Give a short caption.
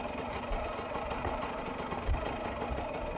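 Enduro dirt bike engine running at low revs over a rocky trail.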